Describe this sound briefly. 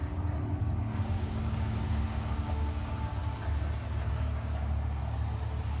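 Mirage volcano eruption show.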